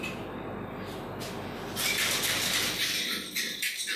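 Boston cocktail shaker, a metal tin capped with a glass, being shaken hard; its contents rattle rapidly against the sides, starting about two seconds in.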